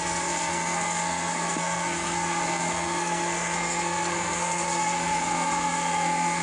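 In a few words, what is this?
machine motor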